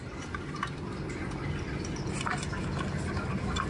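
A few light, scattered clicks and taps of plastic parts being handled and fitted together by hand: the housing of a power-folding car mirror's retract mechanism going back together.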